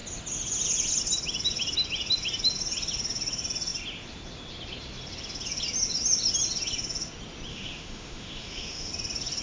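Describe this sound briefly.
Birds singing in a northern forest.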